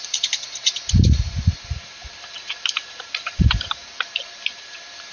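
Computer keyboard typing: a quick, uneven run of key clicks as an IP address is keyed in, with two louder dull thumps about one and three seconds in.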